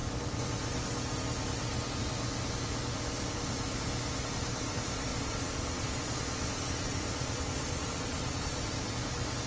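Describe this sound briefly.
Compressed-air spray gun hissing steadily as it sprays thinned white lacquer in a whitewash shading coat, the air choked well down.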